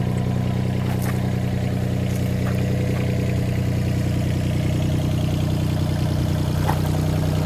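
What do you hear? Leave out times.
Yanmar SV15 mini excavator's three-cylinder diesel engine idling steadily, with a few faint clicks over it.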